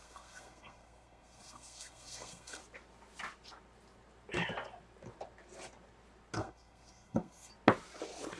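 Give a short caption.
Paper and craft materials being handled on a work table: short stretches of rubbing and rustling, with scattered light taps and clicks.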